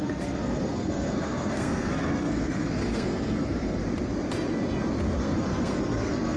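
Ocean surf breaking and washing up the beach: a steady rushing noise with no let-up.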